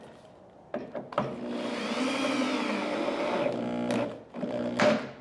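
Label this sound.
drill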